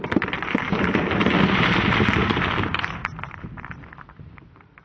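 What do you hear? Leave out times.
A large batch of glass marbles pouring out of a plastic tub, clattering against each other and the tub.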